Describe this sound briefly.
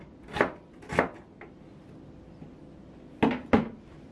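Kitchen knife slicing an onion into large pieces on a plastic cutting board.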